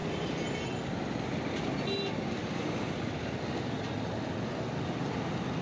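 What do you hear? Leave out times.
TVS motorcycle riding through slow city traffic, heard from a phone mounted on the rider's helmet: a steady rush of engine, wind and road noise.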